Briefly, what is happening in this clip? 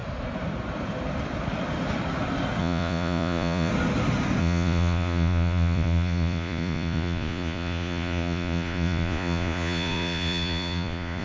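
A long train of old carriages and freight wagons rolling slowly past, with a steady rumble and clatter of wheels on the rails and some wheel squeal.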